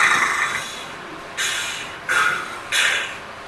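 A person blowing air out sharply through the nose four times, breathy huffs without voice, the first just after the start and the longest.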